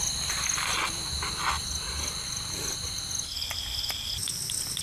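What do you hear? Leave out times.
Night insects chirping.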